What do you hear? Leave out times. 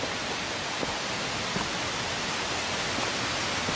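Steady rushing of a waterfall, growing slightly louder, with a few faint taps of footsteps on the stone steps.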